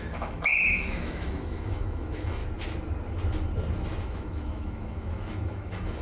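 Otis Gen2 lift's alarm button pressed in an alarm test: a single short, high-pitched beep about half a second in, over the low steady hum of the car.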